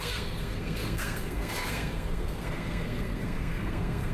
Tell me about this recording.
In the restaurant, Binaural recordings, Zoom H4n+ Soundman OKM II